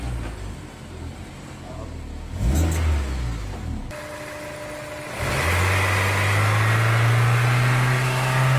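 Honda S2000 four-cylinder engine running low at first. About halfway through it is revved, and its note climbs slowly and steadily toward about 4,500 rpm with a buzz over it, the new vibration that appears around 4,500 rpm.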